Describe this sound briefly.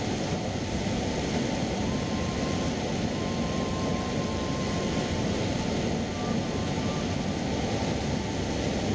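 Cessna 172's piston engine and propeller droning steadily, heard inside the cabin in flight with rushing air noise.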